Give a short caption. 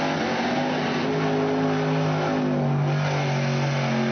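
Mud trucks' engines revving hard as they plow through a mud pit, the engine note climbing and falling again and again as the throttle is worked.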